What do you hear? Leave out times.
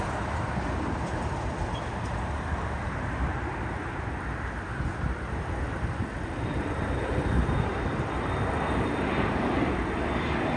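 Turbofan engines of an American Airlines Boeing 737 at takeoff thrust during the climb-out, a loud steady jet noise that fades slowly as the plane climbs away.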